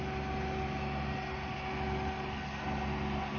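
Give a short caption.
Self-propelled orchard air-blast mist sprayer running with its rear blower fan spraying: a steady engine-and-fan drone holding several fixed pitches.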